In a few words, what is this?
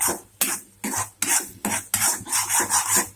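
spatula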